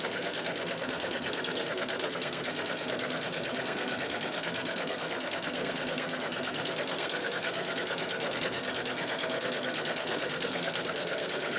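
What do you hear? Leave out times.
Feiyue multi-needle embroidery machine stitching at speed: a steady, fast, even needle clatter that runs on without a break.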